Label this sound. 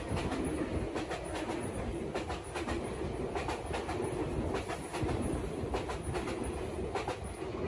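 train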